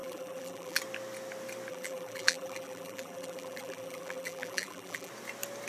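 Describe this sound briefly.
Metal lid of a Copenhagen snuff can being flexed back and forth in the hands, giving scattered small clicks and cracks.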